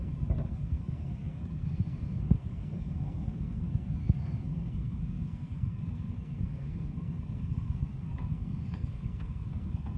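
Wind rumbling on the phone's microphone outdoors, with a few faint clicks from the bottle and balloon being handled.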